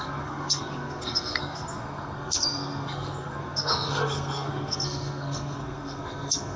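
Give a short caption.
Small birds chirping and calling all around, a steady scatter of short high chirps.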